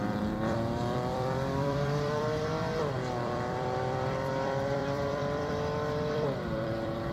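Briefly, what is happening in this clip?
Race car engine accelerating flat out through the gears. Its pitch climbs steadily.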